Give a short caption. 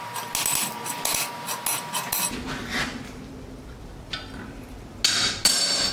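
Hand hammer forging a red-hot leaf-spring steel knife blade on an anvil: four rapid bursts of ringing blows.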